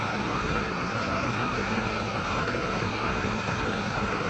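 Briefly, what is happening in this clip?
Muddy floodwater rushing over rocks and pouring over the edge of a road in a small cascade, a steady unbroken rush.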